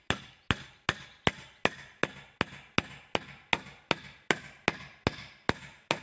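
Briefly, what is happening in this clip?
A 120 mm nail being driven into a wooden log post with the back of an axe.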